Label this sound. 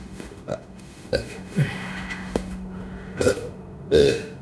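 burp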